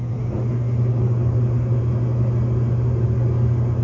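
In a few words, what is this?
hum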